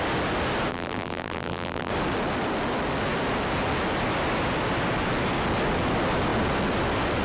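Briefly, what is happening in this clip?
Steady, even hiss on the RC plane's FPV audio feed.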